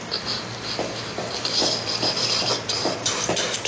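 Handling noise close to the microphone: a run of small, irregular clicks and rustles.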